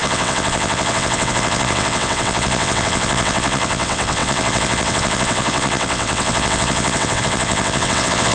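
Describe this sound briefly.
Brother multi-needle embroidery machine stitching at speed: a fast, even needle clatter.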